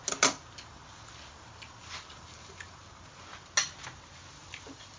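Metal fork clinking and tapping against grilled oyster shells and dishes: a few sharp, short clicks, the loudest a pair about half a second in and another just before four seconds.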